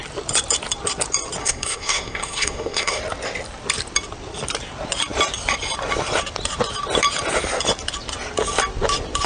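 Chopsticks clicking and scraping rapidly against a glazed earthenware bowl as the last rice is swept from the bowl into the mouth.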